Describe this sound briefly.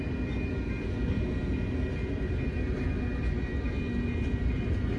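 Freight train of covered hopper cars rolling past at close range: a steady, loud rumble and clatter of wheels on rails, with a thin steady high whine over it.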